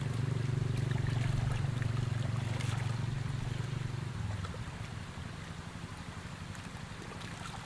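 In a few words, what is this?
engine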